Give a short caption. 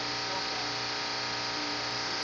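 Large chiller running loud and steady, a dense machine noise with many steady tones over a low hum.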